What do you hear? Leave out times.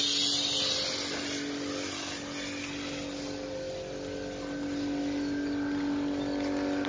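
Pressure washer running with a steady motor hum and the hiss of its water jet, cleaning a car's removed floor carpet.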